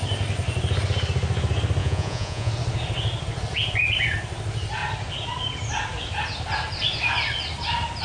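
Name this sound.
bulbul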